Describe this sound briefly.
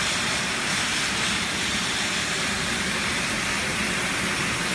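PVC plastic granulating line running: steady, loud machinery noise from the extruder, strand pelletizer and feeders, a dense hiss with a few faint steady hum tones through it.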